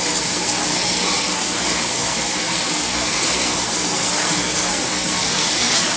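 Aquarium pump and water running: a steady bubbling water noise over a constant low hum.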